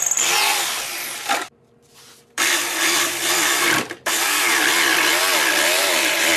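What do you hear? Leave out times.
Jigsaw cutting a circular hole in a plywood disc.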